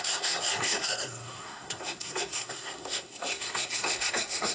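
Coarse hand file rasping across a cast-iron manifold flange in quick short strokes, about four a second, grinding off old gasket that has fused into the iron. The strokes stop for about a second, a little over half a second in, then start again.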